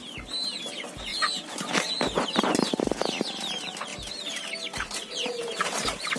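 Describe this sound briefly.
A crowded flock of young cockerels calling, with many short high calls overlapping throughout. Occasional knocks and scuffles come from birds moving in the pen.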